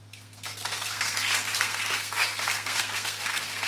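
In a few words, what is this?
audience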